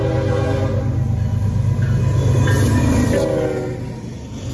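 Norfolk Southern freight train's lead diesel locomotives sounding their horn, which stops about a second in, over a loud engine rumble as the locomotives pass close; a second short horn blast comes about three and a half seconds in, after which the rumble eases.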